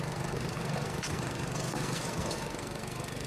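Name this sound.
engine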